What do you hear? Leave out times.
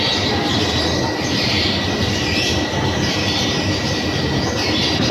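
Steady background ambience with faint repeated chirping and a thin steady high tone.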